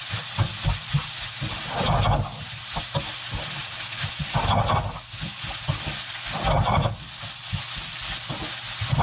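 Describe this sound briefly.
Shrimp fried rice sizzling in a hot wok.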